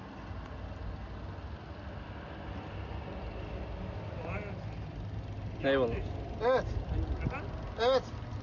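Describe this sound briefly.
Small diaphragm pump (a water-purifier booster pump run off two cordless drill batteries) running, sucking old power-steering fluid out of the reservoir through a hose.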